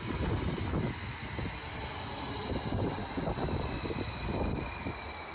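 MTRX electric passenger train (Stadler FLIRT) running along the platform: a steady rumble of wheels on rail, a few sharp knocks, and a steady high electric whine. A second, fainter whine slowly falls in pitch over the last few seconds.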